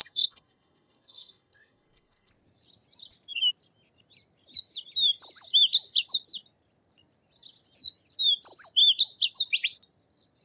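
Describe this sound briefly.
Male painted bunting singing.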